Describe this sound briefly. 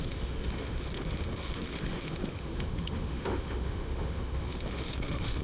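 Shimano TLD 25 lever-drag trolling reel being worked by hand.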